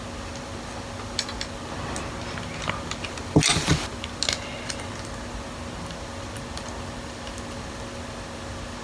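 Plastic clicks and knocks from hands handling a toy action figure, with a louder cluster of knocks a little past three seconds in and two more about a second later, over a faint steady hum.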